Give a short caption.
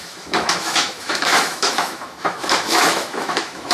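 Paper and cardboard packaging being handled and unpacked: irregular rustling, crinkling and scraping of card and paper, some strokes sharper and louder than others.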